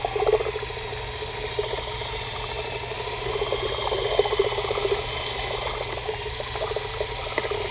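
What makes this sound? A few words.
paddle mixer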